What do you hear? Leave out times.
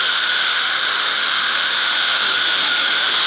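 Airflow rushing over a camera mounted on the fuselage of a Nimbus-2 glider in flight: a loud, steady hiss of wind with a couple of high, steady whistling tones in it.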